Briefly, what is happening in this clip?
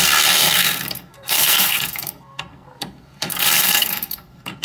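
Cordless electric ratchet spinning a 17 mm nut off an upper ball joint stud, running in three loud whirring bursts.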